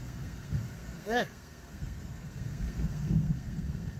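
Rain falling on the building's roof with a low rumble that rises and falls, loudest about three seconds in.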